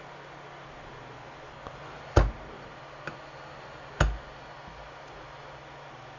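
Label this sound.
knock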